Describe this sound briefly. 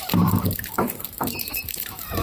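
Crunching and crackling of footsteps on dry, gritty dirt ground.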